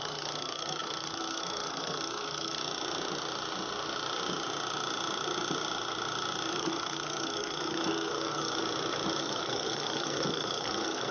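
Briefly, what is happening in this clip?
Electric motor of a motorized meat grinder running, driving the grinder through its drive belt and pulleys: a steady whine with faint clicks.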